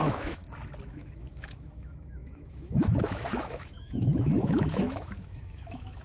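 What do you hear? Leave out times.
River water splashing hard close by.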